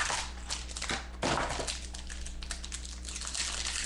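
Foil trading-card pack wrapper crinkling and tearing as hands open it, irregular crackles with a louder rip about one and a half seconds in, along with the rustle of the cardboard box it comes out of.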